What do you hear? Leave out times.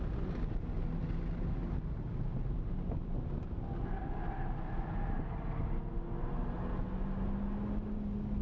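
Honda Civic Type R (FK8)'s turbocharged 2.0-litre four-cylinder pulling hard on track, heard from inside the cabin. The engine note rises and falls with throttle and gear changes.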